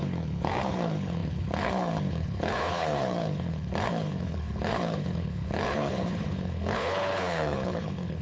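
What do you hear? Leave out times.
Suzuki Raider 150 carb-type single-cylinder four-stroke, built up to 220cc with a stroker crankshaft and a DBS exhaust, idling steadily.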